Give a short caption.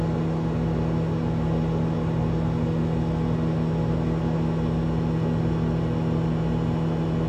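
Sensor microwave oven running on a timed cook: a steady electrical hum with several pitched tones over the low rush of its fan, heating a covered bowl of egg and water.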